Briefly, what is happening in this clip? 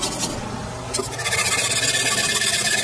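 Sandpaper scraping back and forth over a mild steel karambit blade in quick repeated strokes as it is hand sanded. The sound stops and changes character abruptly several times.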